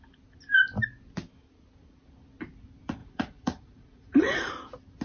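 A few light clicks and knocks as a tall stack of paperback books is handled, then a woman's breathy sigh and a short groaning vocal sound near the end.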